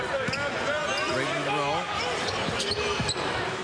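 Court sound from an indoor basketball game: the ball bouncing on the hardwood, with short high squeaks and chirps scattered through, and a few sharp clicks about three seconds in.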